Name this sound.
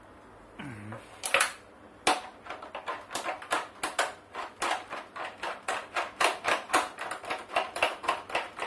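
plastic housing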